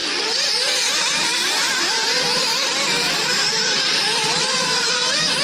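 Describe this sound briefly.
Several nitro-powered RC buggies' small glow-fuel engines revving as they race, many overlapping whines rising and falling in pitch as the cars throttle up and back off.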